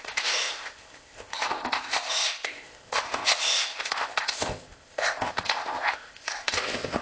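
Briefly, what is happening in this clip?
Cordless Milwaukee Fuel driver running in short bursts to back out the bolts holding a Honda lawn mower engine's plastic shroud and recoil starter. The plastic covers clatter as they are worked loose and lifted off.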